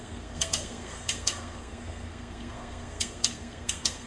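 Honda VTEC spool-valve solenoid clicking as 12 volts from the battery is tapped onto its terminal with a jumper wire: about ten short sharp clicks, often in quick pairs, over a low steady hum. The clicking shows the solenoid and valve are moving.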